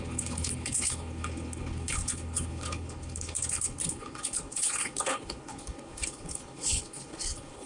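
Foil booster-card packs crinkling and rustling as they are handled and fanned out in the hands, with a sharper crackle about four and a half seconds in.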